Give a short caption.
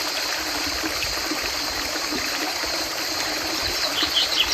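Steady trickle of a shallow creek running over rocks.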